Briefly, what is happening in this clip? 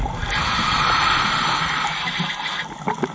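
Scuba diver breathing through a regulator.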